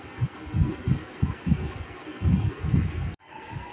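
A run of irregular low thumps and rumbles from the phone being handled close to the microphone, over a faint hiss, cut off abruptly about three and a half seconds in.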